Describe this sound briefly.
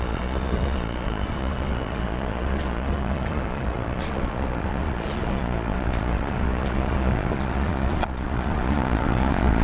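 WAP-4 electric locomotive hauling an express train on its approach.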